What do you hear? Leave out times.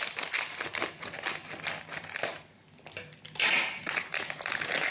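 Plastic snack wrappers crinkling as a multipack is handled and opened, in three stretches of rustling with short pauses between them.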